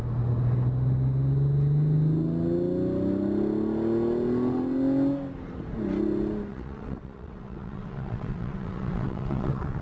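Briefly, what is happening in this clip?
2013 Hyundai Genesis Coupe's 3.8 V6 breathing through a new Injen cold air intake, heard from inside the cabin. It cruises steadily.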